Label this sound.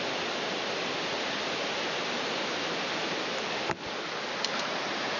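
surf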